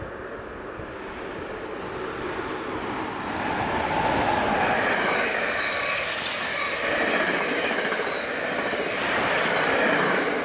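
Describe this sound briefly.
NJ Transit push-pull train, an ALP-46 electric locomotive with Comet passenger cars, passing through at speed.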